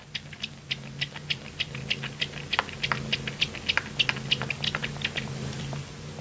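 Few-days-old kitten suckling from a feeding bottle's teat: a quick, faint run of wet sucking clicks, about four or five a second.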